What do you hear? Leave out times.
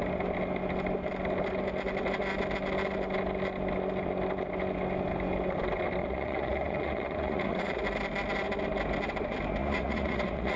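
Sport motorcycle engine accelerating, its pitch rising and falling with throttle and gear changes.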